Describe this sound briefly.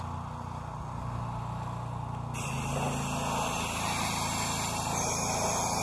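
Pressure washer's engine-driven pump running with a steady low hum.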